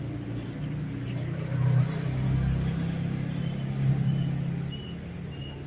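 A low, steady engine hum, swelling slightly and easing off again, with about four short, faint high chirps spaced evenly through the second half.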